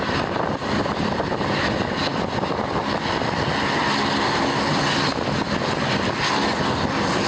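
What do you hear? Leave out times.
ShinMaywa US-2 flying boat's four turboprop engines running as it taxis on the water, a steady propeller drone. A low propeller tone stands out more in the later part.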